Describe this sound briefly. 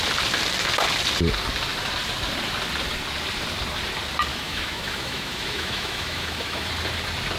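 A steady hiss of rain or running water.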